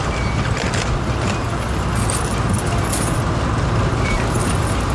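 Steady low rumble inside a car with its engine idling, with a few sharp clicks about a second in and light metallic jangling in the middle.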